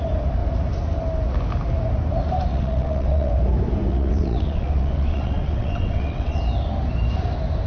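Birds calling in the background: a wavering mid-pitched call that runs on, short chirps, and two falling whistles about four and six and a half seconds in, over a low steady outdoor rumble.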